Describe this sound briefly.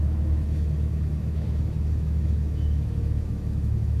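Steady low rumble.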